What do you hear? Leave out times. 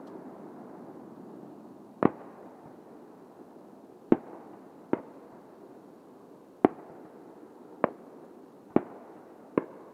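Aerial firework shells bursting far off.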